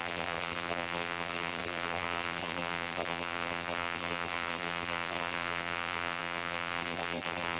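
Steady rain falling on a lean-to roof and wet leaf litter, with scattered drips.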